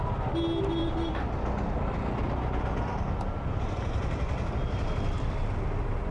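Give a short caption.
KTM Duke 250 single-cylinder engine running steadily at low speed in street traffic.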